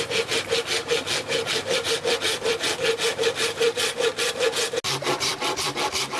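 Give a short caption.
A saw cutting wood with fast, regular back-and-forth strokes.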